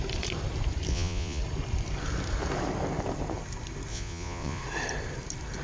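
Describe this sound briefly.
Scattered small clicks and rattles of fishing hooks, rigs and a plastic tackle box being handled, over a steady low rumble.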